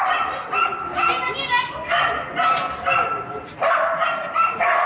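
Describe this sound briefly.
A kelpie barking excitedly during an agility run, short high-pitched barks in rapid volleys almost without pause.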